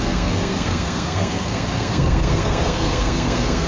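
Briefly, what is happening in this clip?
Steady hiss of fire-hose water spray misting down between stacked steel shipping containers, over a low engine-like rumble.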